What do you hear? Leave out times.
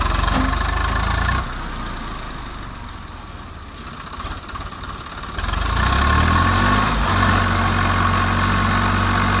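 Swaraj 744 FE tractor's three-cylinder diesel engine running while the tractor is stuck in mud.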